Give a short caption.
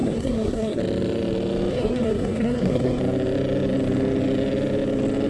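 Yamaha RX-King's two-stroke single-cylinder engine running under way, heard from on board the bike.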